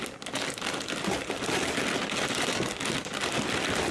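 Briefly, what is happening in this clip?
Plastic bag of frozen peas crinkling and rustling as it is handled.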